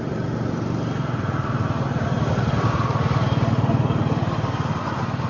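A vehicle engine droning in the background, swelling to a peak about midway and fading again, like a vehicle passing by.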